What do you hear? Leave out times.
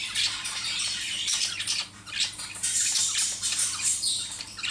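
Pet budgerigars chattering.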